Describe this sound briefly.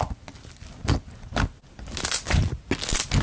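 Hands pressing and squishing slime, making crackling, popping clicks.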